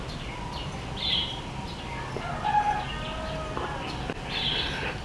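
A rooster crowing once, faintly, around the middle, with small birds chirping a few times. A short, louder rush of noise comes near the end.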